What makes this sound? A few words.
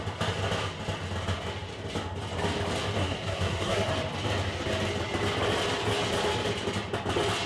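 grill cart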